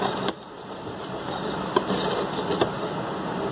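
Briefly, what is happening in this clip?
Clear plastic cover of a quartz wall clock being prised loose around its rim: scraping handling noise with a few sharp plastic clicks.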